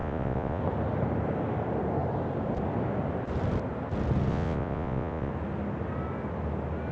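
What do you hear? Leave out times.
WAGR Pm-class steam locomotive working its passenger train around a curve: a steady, dense run of working noise, broken by four brief bursts of hiss in two pairs.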